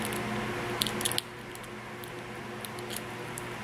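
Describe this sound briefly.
Sticky tape crackling and clicking in scattered short snaps as it is pressed onto and peeled off around a freshly stamped nail to lift stray polish, over the steady hum of an electric fan.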